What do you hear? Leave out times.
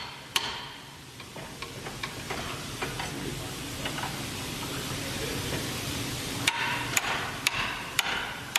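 Steel pry bar jabbed repeatedly into the inlet of a catalytic converter clamped in a vise, breaking up the ceramic core inside.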